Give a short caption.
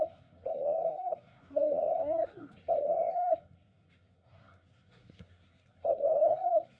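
Spotted dove cooing.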